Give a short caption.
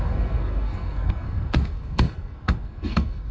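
A vehicle drives past.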